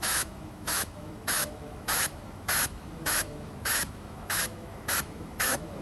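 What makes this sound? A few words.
airbrush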